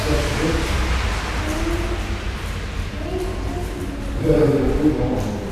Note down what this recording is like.
Dinant is a small beautiful very touristic place. But, also, its a dead town, a dead zone, and the railway station is a fucking dead end station. Trains are rare, people look depressed, turnkey is rude, its raining since early on the morning. Are we in a rat hole ? In this recording, nothings happening. People wait, no train comes, noisy tourists arrive, a freight train passes. Everything look like boring, oh what a sad place...